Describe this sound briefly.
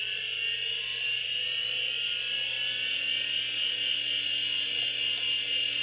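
Quantum Bigfoot 5.25-inch hard disk drive spinning up.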